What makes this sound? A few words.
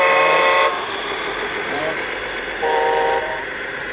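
truck horn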